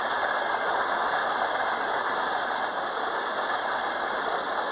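Trenitalia Frecciarossa ETR500 high-speed electric train passing close by. Its wheels on the rails make a loud, steady rush that holds an even level throughout, with no distinct clatter.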